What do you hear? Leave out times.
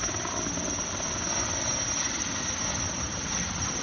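Sikorsky S-64 Air Crane heavy-lift helicopter hovering and flying with an underslung load, its six-blade main rotor beating in a fast steady chop over the high whine of its twin turboshaft engines.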